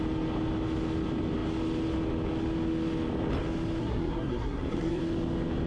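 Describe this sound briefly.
Outboard motor of a Zodiac inflatable boat running steadily under way, with wind on the microphone.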